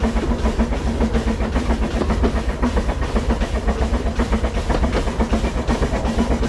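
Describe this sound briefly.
Narrow-gauge steam train running along the line, heard from on board: a steady low rumble with a rapid, continuous clatter of wheels on the rails.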